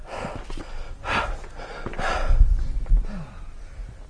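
A hiker breathing hard after a steep climb carrying a heavy pack: three or four deep, audible breaths about a second apart, fading toward the end.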